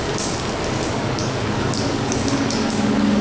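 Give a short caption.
A steady crackling, rain-like hiss of sound-design ambience.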